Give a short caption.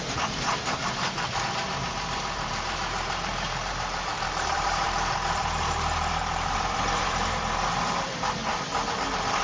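Tractor engine running steadily while driving, heard from the cab with the windscreen open, its pitch rising and falling a few times as the engine speed changes.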